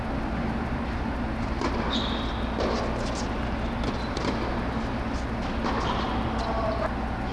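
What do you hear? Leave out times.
Tennis rally on an indoor hard court.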